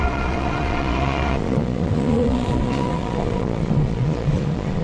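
Passenger train running through a station. A steady chord of several tones cuts off about one and a half seconds in, leaving the rumble of the train moving along the track.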